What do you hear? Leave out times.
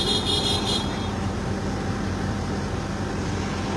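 Heavy machinery engine running steadily with a constant low hum.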